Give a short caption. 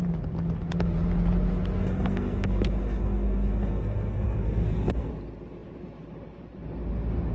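Route bus engine running and pulling.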